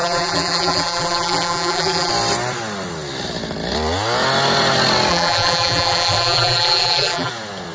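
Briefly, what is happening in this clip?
Two-stroke gas chainsaw cutting through wooden boards.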